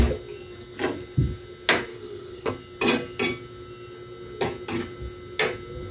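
A cooking utensil knocking and scraping against a metal wok while stew is stirred, about a dozen sharp clinks at uneven intervals. A faint steady hum runs underneath.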